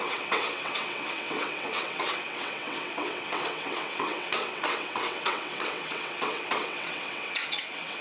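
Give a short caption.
Metal spatulas scraping and tapping on the frozen steel plate of a rolled-ice-cream pan as the ice-cream base is spread and worked thin.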